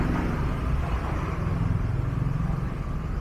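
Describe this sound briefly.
Street traffic ambience: passing motor vehicles give a steady low rumble, with a few faint brief noises over it.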